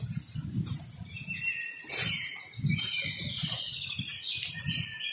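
Footsteps on a soft forest dirt track, with a sharp click a little under two and a half seconds in. A songbird sings a run of high whistled notes from about one and a half seconds in.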